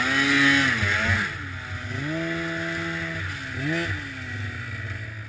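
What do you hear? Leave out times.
1997 Polaris Indy RMK 700 snowmobile's two-stroke engine revving up and down over and over under riding throttle.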